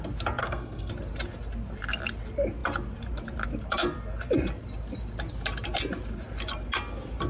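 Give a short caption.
Metal-backed brake pads clicking and clinking against their metal abutment clips as they are pressed by hand into a Ford F350 Super Duty's front caliper bracket. Irregular sharp clicks, a few of them much louder than the rest.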